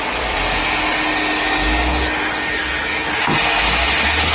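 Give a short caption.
Vacuum cleaner running steadily, a constant rushing suction sound as the floor nozzle is pushed over a tiled floor.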